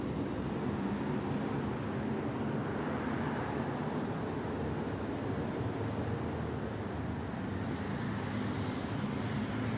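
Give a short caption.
Street traffic noise: a steady rush of cars driving along the road.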